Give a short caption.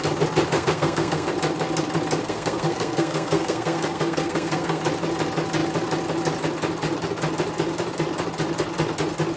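CNY computerized embroidery machine stitching a design: a rapid, steady run of needle strokes over its motor hum.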